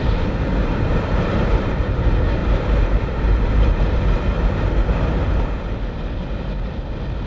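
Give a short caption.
Motorcycle riding at highway speed: steady wind rush on the microphone over the engine's running drone.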